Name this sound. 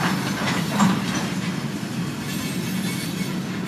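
freight train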